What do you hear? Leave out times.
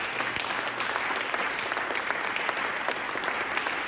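Audience applauding: dense, steady clapping that keeps up without a break.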